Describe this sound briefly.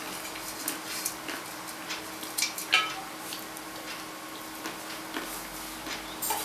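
Salted peanuts being handled and eaten: irregular clicks, clinks and crunches at uneven intervals.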